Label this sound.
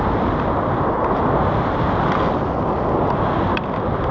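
wind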